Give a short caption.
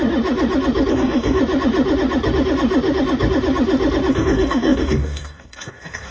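Ford 7.3 L Powerstroke V8 turbodiesel being cranked by its starter in deep cold without catching.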